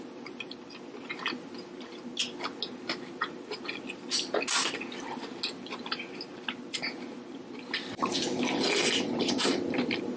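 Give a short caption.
Close-miked chewing of saucy seafood-boil food: soft wet smacking and mouth clicks throughout, with a few louder bites.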